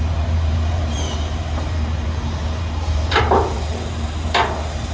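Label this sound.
dumpster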